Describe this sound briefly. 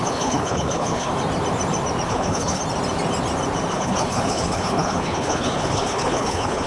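Steady outdoor ambience: a low rushing background noise under a continuous high, pulsing buzz.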